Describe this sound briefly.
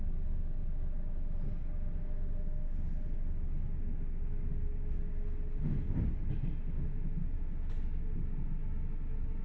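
ER2 electric multiple unit running along the track: a steady rumble with a faint whine, and groups of wheel clicks over rail joints.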